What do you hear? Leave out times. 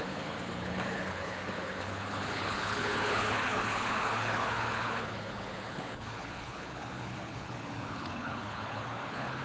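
Street traffic with diesel buses and a lorry passing close by, each swelling and fading as it goes past.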